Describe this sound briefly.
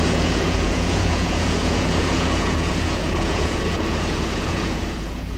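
Water splashing and streaming off a cuttlefish lifted from a hand net.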